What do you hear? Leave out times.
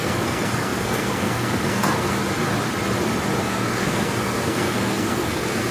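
Large commercial dishwashing machine running with a steady, even rush of noise and a low hum, with a few faint clicks.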